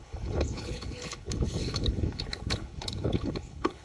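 Hands handling a hard plastic battery box on a kayak, making a string of irregular clicks and knocks with rustling in between.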